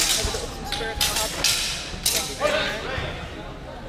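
Steel longswords clashing and striking in a fencing exchange: several sharp hits in the first two and a half seconds, then a shout about three seconds in.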